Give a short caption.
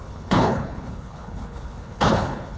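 Four heavy, irregularly spaced metal bangs, each ringing out briefly, as a CAT hydraulic excavator loads steel-bodied dump trucks. Under them runs the steady rumble of the diesel engines.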